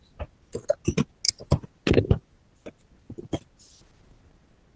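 Computer keyboard keys clicking in an irregular run as a short phrase is typed, with a louder clack about two seconds in; the typing stops about three and a half seconds in.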